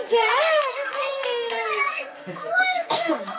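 Young children's excited voices, high-pitched calls and squeals, loudest about half a second in and again near the end.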